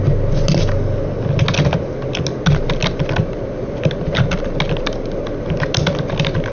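Computer keyboard typing: irregular runs of keystrokes, with one louder click about half a second in.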